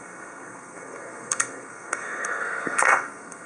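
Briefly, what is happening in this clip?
Hand tools handled while crimping a copper rod into a cable lug: a few separate sharp metal clicks and knocks from pliers and a crimping tool.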